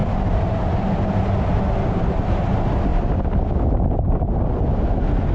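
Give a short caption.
Inflatable four-person raft sliding fast down an enclosed water slide tube: a steady rush of water against the plastic tube over a low rumble.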